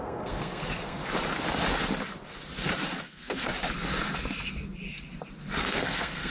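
Rustling of a winter jacket and neck gaiter as they are pulled up and adjusted inside a car cabin, with a few sharp clicks and knocks as sunglasses are put on.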